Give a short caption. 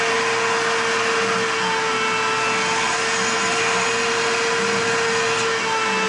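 Shop vacuum running steadily, sucking the engine coolant out of a snowmobile's bottom front cooler hose.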